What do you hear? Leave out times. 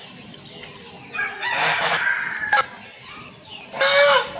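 White domestic geese honking over and over, a long series of loud calls that sometimes overlap.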